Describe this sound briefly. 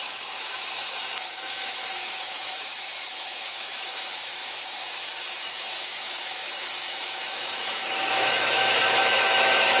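Metal lathe of a combination mill-lathe starting up and turning a steel-plate adapter back plate while the tool takes a light cut off its outer edge.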